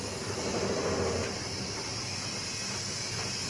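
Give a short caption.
SLM-built steam rotary snowplow (Dampfschneeschleuder) at work. First there is a steady hiss of steam with a hum, heard from inside its cab.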